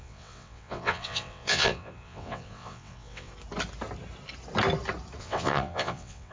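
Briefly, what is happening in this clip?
Steel wrench and long bar clinking and knocking against a nut and the adapter on a hydraulic floor jack's saddle while the nut is tightened: scattered single metal clicks and knocks.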